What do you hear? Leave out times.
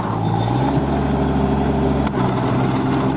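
Kubota B2441 compact tractor's diesel engine labouring while stuck in deep mud, its revs rising and falling several times. A few sharp knocks come through over the engine.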